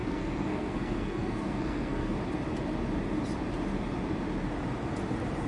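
Intercity bus's diesel engine idling, a steady low rumble heard from inside the cab.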